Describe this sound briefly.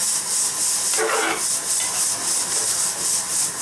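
A steel ladle stirring and scraping vegetables against a steel kadai, with a few sharper scrapes. Behind it an insect calls 'sui sui sui' in a high, fast, even pulse.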